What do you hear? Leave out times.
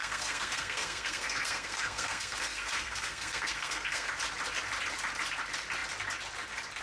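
Audience applauding.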